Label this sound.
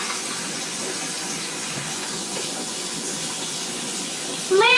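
toddler voice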